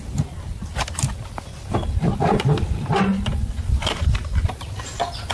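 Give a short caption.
Irregular metal clicks and knocks from handling electric-motor parts as the motor is reassembled.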